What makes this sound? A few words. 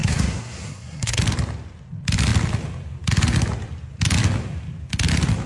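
fireworks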